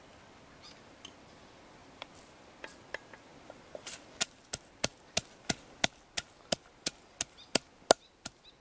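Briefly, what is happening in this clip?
Wooden pestle pounding chilies and garlic in a clay mortar.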